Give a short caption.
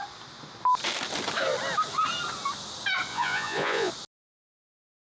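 People laughing in short, high, wavering giggles, with a few sharper bursts.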